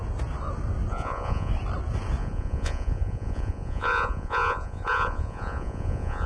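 A crow-like bird caws harshly three times in quick succession about four seconds in, after a few fainter calls. A steady low rumble runs underneath.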